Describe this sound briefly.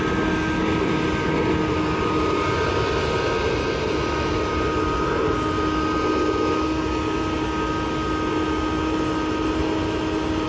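Leaf blower running steadily with its outlet held over an inflatable pool's valve, forcing air in to inflate the vinyl chamber: a constant whine of several tones over a rush of air.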